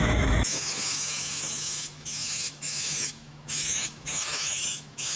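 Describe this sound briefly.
Pneumatic underbody-coating gun spraying underseal from a screw-on can onto a car's underside.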